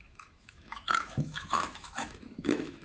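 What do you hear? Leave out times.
Hard clear ice cubes being bitten and crunched in the mouth, close to the microphone.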